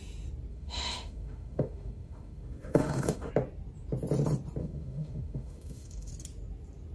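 Large metal dressmaking shears snipping through linen fabric, a few separate cuts spread over several seconds.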